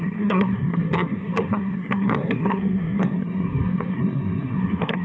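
Mountain bike rolling over snow: a steady rolling rumble with irregular sharp clicks and rattles, about two or three a second.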